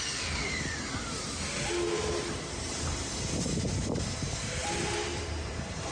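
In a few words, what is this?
steam locomotive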